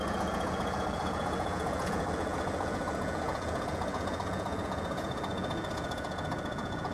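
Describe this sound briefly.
Hastings Class 202 diesel-electric multiple unit pulling away under power, its English Electric diesel engine running with a high whine above it, fading gradually as the train draws off.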